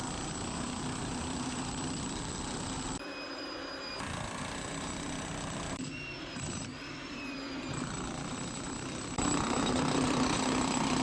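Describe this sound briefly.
Hilti TE 800-AVR electric demolition hammer chiselling continuously into a very hard concrete floor under bathroom tiles.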